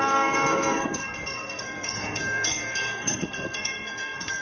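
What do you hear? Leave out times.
Diesel freight locomotive's air horn blowing for a grade crossing as the train approaches.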